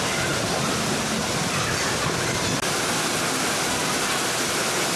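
Steady rushing of flowing and falling water in a water park lazy river, with water spilling from the rock walls into the channel.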